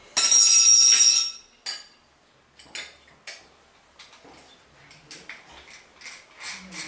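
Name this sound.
metal pipe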